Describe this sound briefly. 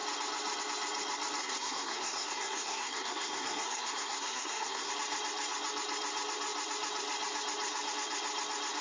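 Prestressing strand pusher machine running, its electric motor driving the rollers that feed steel PC strand into the duct. The sound is a loud, steady mechanical drone with several held tones.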